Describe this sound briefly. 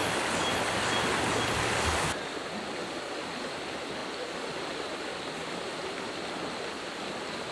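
Steady rush of a shallow river flowing over stones.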